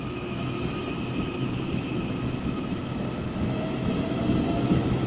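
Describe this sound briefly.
Taiwan Railways EMU800-series electric multiple unit accelerating away from the platform. The traction motors' whine rises slowly in pitch over the rumble of the wheels and cars.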